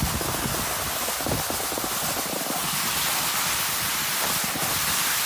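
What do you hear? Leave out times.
Wind blowing across a phone's microphone.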